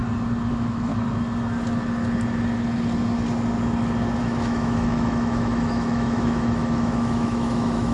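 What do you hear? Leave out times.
A steady low hum holding one pitch, with fainter higher tones, over a constant hiss.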